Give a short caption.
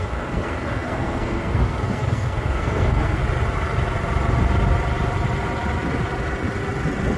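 Motorbike engine running while riding along, with a steady low rumble.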